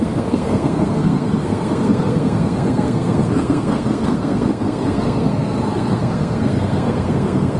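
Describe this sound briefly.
Norfolk Southern double-stack intermodal container train passing at close range: a steady, loud rolling noise of steel wheels on the rails as the container cars go by.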